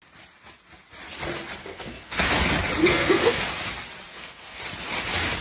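Thin plastic carrier bag rustling and crinkling as it is handled, in uneven swells, much louder from about two seconds in.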